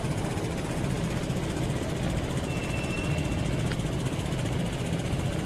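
Street traffic ambience: a steady low rumble of vehicle engines, with a brief thin high tone a little after halfway, and the sound cutting off abruptly just before the end.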